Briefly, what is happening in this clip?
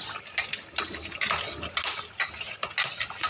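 Repeated metallic taps and clinks of a steel mixer-grinder jar being knocked to empty tomato paste into an aluminium cooking pan, with the soft slop of the paste falling in.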